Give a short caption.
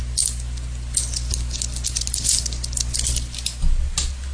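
Fingernails tapping and clicking on the metal body of a condenser microphone, in quick, irregular runs of sharp clicks.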